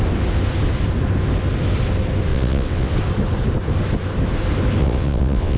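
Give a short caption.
Wind buffeting the microphone over the rush of water and a faint steady engine hum from a glass-bottom tour boat under way at speed on open sea.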